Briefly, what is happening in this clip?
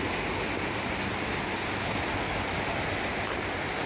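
Small waves of Lake Wakatipu lapping steadily on a pebble shore.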